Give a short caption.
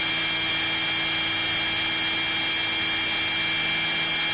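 Radio-controlled scale model helicopter's motor and rotor drive running steadily in flight, heard from inside the fuselage: a loud, even whine of several high steady tones over a dense hiss.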